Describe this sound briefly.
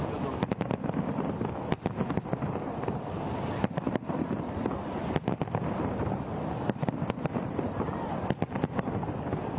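New Year fireworks exploding: many sharp, irregularly spaced bangs and crackles over a constant din.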